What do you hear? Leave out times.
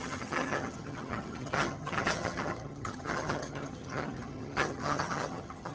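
Diesel engines of a crawler bulldozer and a Doosan crawler excavator running under load, with a steady hum. Scattered knocks and scraping come from the blade and bucket shifting big slabs of broken rock.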